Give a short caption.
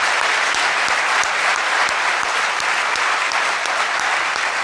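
Audience applauding.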